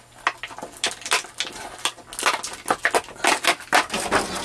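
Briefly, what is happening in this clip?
Stiff plastic action-figure packaging crinkling and clicking in irregular bursts as it is handled and pried open to free small accessories.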